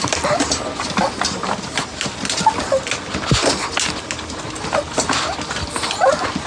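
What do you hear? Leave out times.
Irregular light clicks and knocks, with no steady rhythm, as a Chihuahua moves about inside its wire pen.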